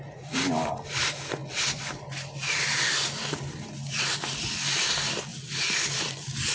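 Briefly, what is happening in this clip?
A soft, stretchy squishy toy being squeezed and kneaded in the hands.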